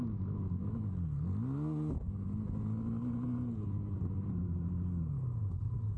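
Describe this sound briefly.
Hero Xpulse 200's single-cylinder four-stroke engine ridden hard off-road, revving up and dropping back again and again as the rider opens and shuts the throttle and shifts.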